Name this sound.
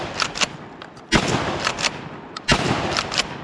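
shotgun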